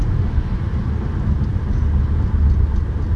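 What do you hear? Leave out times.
Steady road rumble and tyre noise of a car driving at highway speed, heard from inside the cabin.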